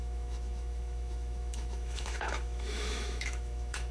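Extra-fine-nib fountain pen scratching faintly across notebook paper as a word is written, over a steady low hum. Two light ticks come in the second half, about a second and a half apart.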